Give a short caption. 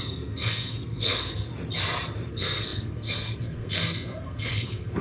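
Kapalbhati breathing.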